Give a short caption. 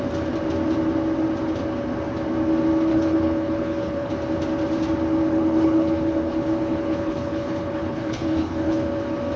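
Road vehicle heard from inside while driving at steady speed.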